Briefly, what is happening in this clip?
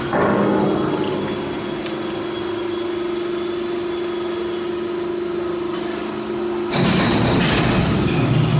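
Hydraulic press brake's electric motor and hydraulic pump running with a steady hum.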